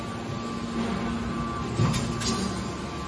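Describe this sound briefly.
Hydraulic scrap metal baler running, a steady machine hum with a higher whine.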